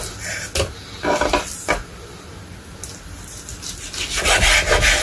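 Chef's knife slicing raw cod fillet on a wooden cutting board: faint soft cuts, with a few light clicks of the blade in the first two seconds and a longer cutting stroke about four to five seconds in.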